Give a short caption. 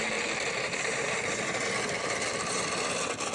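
Loud, steady rushing and scratchy crackling noise of a moving car, picked up by a handheld phone recording from inside the car.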